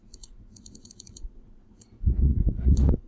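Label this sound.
computer keyboard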